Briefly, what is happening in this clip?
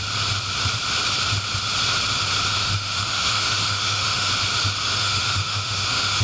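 Steady road noise of a car cruising at speed: tyre and engine hum with a low drone, broken by a few brief thumps from the road surface.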